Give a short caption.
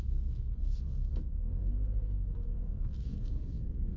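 Daihatsu Copen running on the road.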